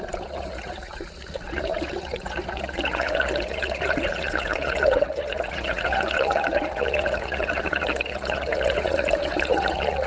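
Water rushing and bubbling around a submerged camera: a steady, busy churning noise with a low hum under it.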